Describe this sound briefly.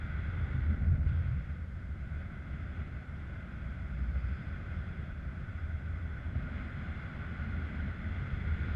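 Wind rushing over the microphone of a camera on a paraglider in flight.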